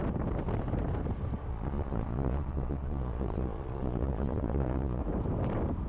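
Wind buffeting the microphone of a GoPro camera on a moving scooter: a loud, steady rumble, with the scooter's engine running underneath.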